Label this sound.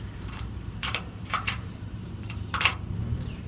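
keys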